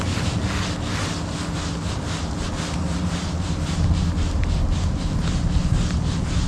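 Spinning reel being cranked steadily on a lure retrieve, its gears and rotor giving an even, rhythmic rubbing of several strokes a second over a low steady rumble.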